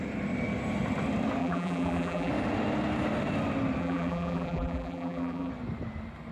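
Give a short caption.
Garbage truck's reversing alarm beeping over and over.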